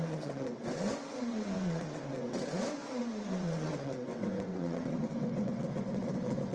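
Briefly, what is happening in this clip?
Two-stroke engine of a Yamaha YZR500 replica race bike being revved over and over.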